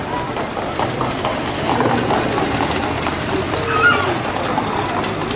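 Spectators talking at a harness racetrack, with faint clatter of trotting horses' hooves mixed in.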